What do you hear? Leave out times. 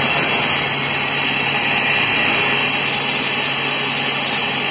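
Compressed-air paint spray gun hissing steadily.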